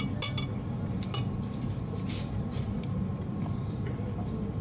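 Knife and fork clinking against a plate during a meal: a quick cluster of clinks about half a second in and a single sharper one a second later, over a steady low room hum.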